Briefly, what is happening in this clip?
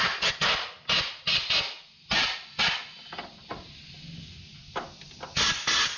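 Compressed-air blow gun fired in a quick series of short blasts, blowing debris off a truck engine.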